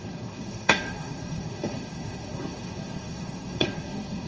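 Two light glass clinks: a small glass cup knocking against the rim of a glass mixing bowl while pouring, each with a short ringing tail. The first comes about half a second in, the second, fainter, about three and a half seconds in.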